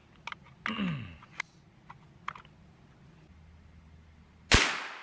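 A few sharp clicks and knocks as cartridges are loaded and the rifle's action is handled. Then a single shot from a Ruger American Ranch bolt-action rifle in .350 Legend near the end, the loudest sound, with its report ringing away.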